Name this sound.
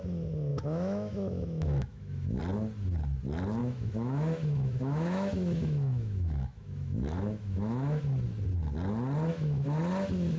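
car exhaust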